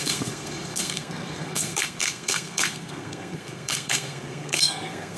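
A pistol fired in a fast practical-shooting string: about eight sharp shots, mostly in quick pairs, beginning about one and a half seconds in.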